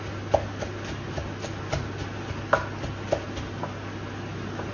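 Wooden pestle pounding in a terracotta mortar: irregular knocks, a few loud ones among lighter taps, over a steady low hum.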